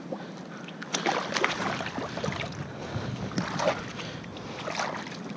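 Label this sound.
water splashing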